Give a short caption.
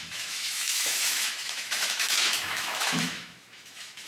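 Scissors cutting through sheets of cellophane, with the cellophane crinkling as it is handled.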